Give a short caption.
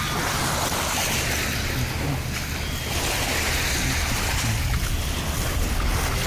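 Wind blowing on the microphone with a steady low rumble.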